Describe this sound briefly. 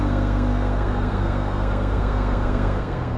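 A 1999 Arctic Cat 300 4x4 ATV's single-cylinder four-stroke engine running under way on a test ride.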